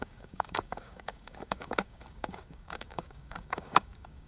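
A thin plastic drink bottle packed with soil and roots clicking and crackling as it is gripped and squeezed in the hand to loosen the root ball: an irregular string of sharp clicks, the loudest about four seconds in.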